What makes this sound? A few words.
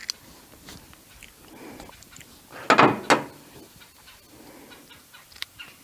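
fowl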